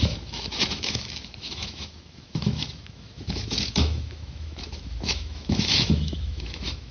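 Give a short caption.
Packaging being handled during an unboxing: rustling and crinkling of paper and box with irregular clicks, taps and knocks.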